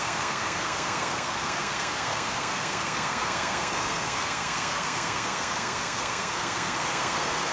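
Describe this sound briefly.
Steady rain falling on wet pavement and container roofs, an even hiss that holds throughout.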